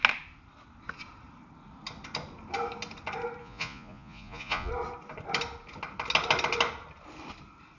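Irregular metallic clicks and clinks of a hand wrench working on a motorcycle's shifter lever and linkage while the lever is being reset lower.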